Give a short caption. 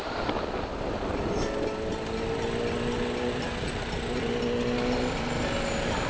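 Motorcycle engine running under way, with heavy wind rush on the bike-mounted microphone. The engine note climbs and changes pitch a few times as the throttle and gears change.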